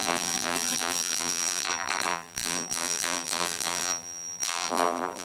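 Hammer tapping repeatedly on a 10 mm socket held over a blower motor's shaft, driving the fan hub down onto the shaft: about three quick blows a second, each with a high metallic ring. The tapping stops about four and a half seconds in.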